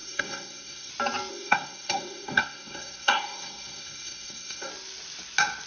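Diced onions and green peppers frying in bacon grease in a cast-iron skillet, a steady sizzle, while a metal spoon stirs and scrapes them, each stroke clicking and briefly ringing on the pan. The clicks come thicker and louder near the end.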